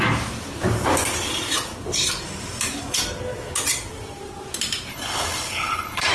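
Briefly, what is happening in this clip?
A metal spoon clinking and scraping against a ceramic mixing bowl as a spoonful of sweetened condensed milk is scraped off into liquid whipping cream. There are a few sharp clinks, spaced out.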